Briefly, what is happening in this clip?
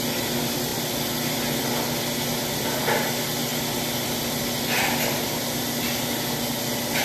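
Laundry machines running: a steady mechanical hum with a low drone.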